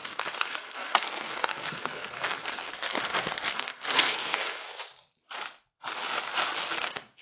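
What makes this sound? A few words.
plastic bag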